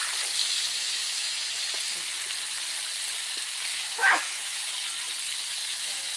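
Water-snake pieces frying in hot oil in a wok, a steady sizzle, with a spatula stirring through them. A short, louder sound stands out about four seconds in.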